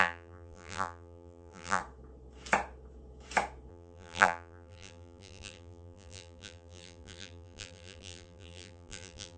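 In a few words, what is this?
knife chopping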